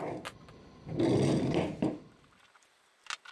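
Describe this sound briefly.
Hands fitting ball-bearing wheels onto the metal axle mounts of a small wooden toy car: scattered light clicks and taps of metal parts against wood and the cutting mat.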